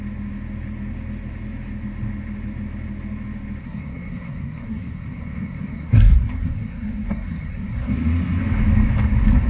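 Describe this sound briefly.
Nissan Skyline R33 GTS-T's turbocharged RB25DET straight-six idling steadily, heard from a camera mounted on the car's side.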